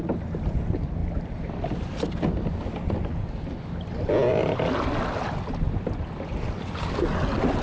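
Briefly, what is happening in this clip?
Wind rumbling on the microphone and choppy water slapping against a plastic sit-on-top kayak.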